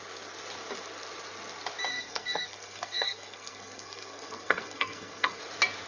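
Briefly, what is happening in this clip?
Sliced shallots sizzling in hot oil in an aluminium pressure cooker.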